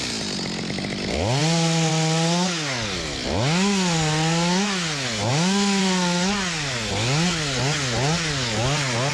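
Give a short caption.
Two-stroke top-handle chainsaw cutting in a conifer.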